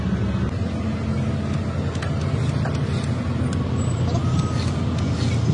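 Magnetic-base drill running steadily, its annular cutter boring into steel plate and peeling off a long ribbon of swarf.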